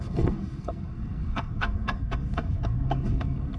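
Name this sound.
clicks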